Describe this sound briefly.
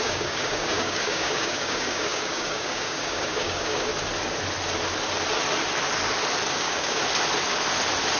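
Summer thunderstorm: rain falling steadily, with thunder. A low rumble builds.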